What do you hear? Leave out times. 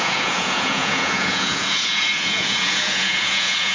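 English Electric Lightning F6 jets taxiing, their twin Rolls-Royce Avon turbojets giving a loud, steady roar with several high whistling whine tones.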